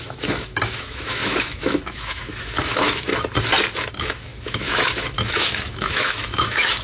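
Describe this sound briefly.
Hands pulling apart, pressing and kneading fluffy slime on a plate: a dense run of small crackles and pops.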